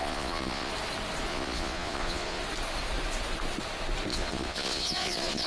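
Footsteps on a paved lane, an irregular run of short clicks from walking. Near the end, small birds chirp.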